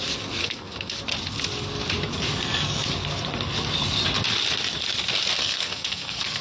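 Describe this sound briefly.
Automatic car wash tunnel heard through its viewing window: water spray pattering and spinning cloth brushes slapping against the glass and the car in a rapid, irregular clatter over a low machinery hum.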